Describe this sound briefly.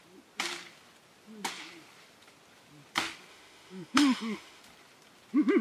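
Curved blade chopping into leafy tree branches.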